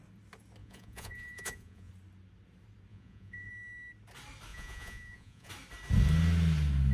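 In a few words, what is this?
car engine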